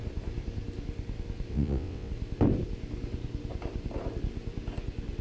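A boxed power supply set down on a wooden table with one sharp, loud knock, with a few softer knocks and rustles of bundled power-supply cables being handled, over a steady low hum.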